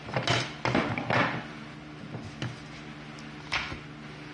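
Plastic pressure-washer accessories being handled and set down on a wooden surface: a few short clicks and knocks, the loudest about a second in, with a longer gap before two more near the end.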